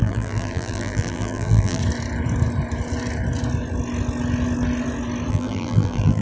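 Wind buffeting the microphone and tyre noise from a bicycle moving on asphalt, an uneven low rumble. A steady low hum runs under it and stops near the end.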